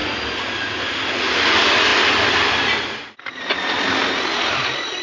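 Steady mechanical rushing noise of machinery, which cuts out briefly about three seconds in. It gives way to a quieter hum, with a single sharp metallic click as a steel bar is set into the lathe chuck.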